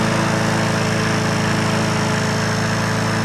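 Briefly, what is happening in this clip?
Honda HR17 lawnmower engine running steadily on its own, just started after years in storage; it runs smoothly with no misfire.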